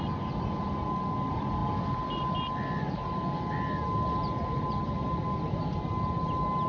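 A distant train horn held in one long, steady, single-pitched note. Short high chirps and a low rumble sit beneath it.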